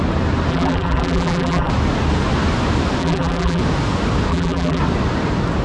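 Steady wind rumbling on the microphone over the constant rush of ocean surf breaking on rocks.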